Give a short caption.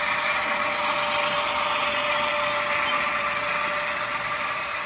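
HO scale model freight train rolling past on the curve.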